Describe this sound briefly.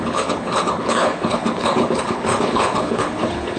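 Large dressmaker's shears cutting through cotton gingham fabric: a run of crisp snips with the scrape of the blades and the rustle of the cloth.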